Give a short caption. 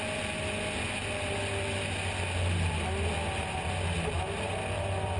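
Onboard sound of an open-cockpit racing car's engine running hard under load, with wind rush in the open cockpit.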